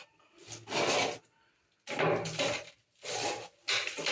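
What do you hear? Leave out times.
Steel trowel scraping cement mortar from a pan and spreading it over the back of a ceramic wall tile, in a series of short scraping strokes with pauses between them.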